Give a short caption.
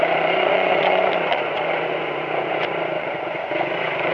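Suzuki motorcycle engine running while riding a rough rocky, muddy dirt track.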